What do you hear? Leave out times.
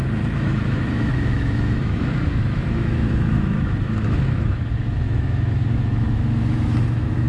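Small motorcycle's engine running steadily at cruising speed, with road noise.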